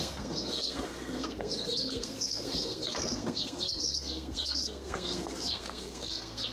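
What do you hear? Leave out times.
Racing pigeons cooing in and around the loft, with many short, high bird chirps scattered through and a few sharp clicks.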